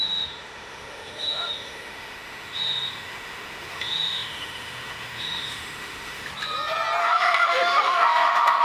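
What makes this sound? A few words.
whistle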